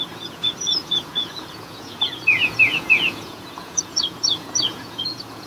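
Small songbirds singing: a run of short, evenly spaced high chirps, then a louder phrase of quick falling notes near the middle, then more quick high notes.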